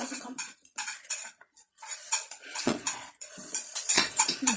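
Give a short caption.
Chopsticks, a spoon and a fork clicking and scraping against ceramic plates in quick irregular clusters, along with the sounds of eating noodles.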